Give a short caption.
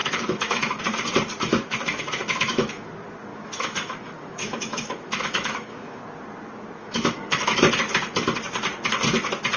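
Typing on an external mechanical keyboard.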